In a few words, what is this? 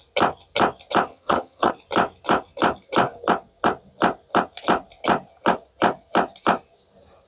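toy knife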